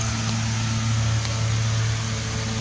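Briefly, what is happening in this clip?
A steady low mechanical hum under a faint, even hiss.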